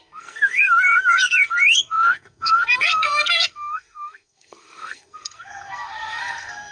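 Indian ringneck parakeet calling: a run of whistled, warbling calls that glide up and down, then a few short chirps, and softer chatter near the end.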